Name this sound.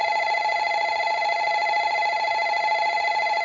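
departure bell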